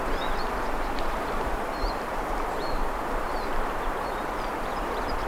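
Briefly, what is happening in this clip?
Steady rushing of river water.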